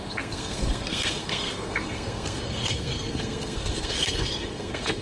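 Water sprouts and leaves being snapped and cut off a Fuji apple tree: about eight irregular sharp clicks and snaps with light leaf rustling.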